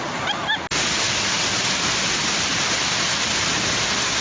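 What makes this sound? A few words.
waterfall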